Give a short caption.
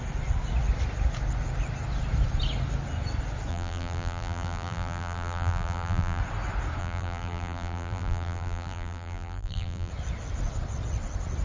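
Outdoor ambience: a steady low rumble, with a few faint bird calls now and then.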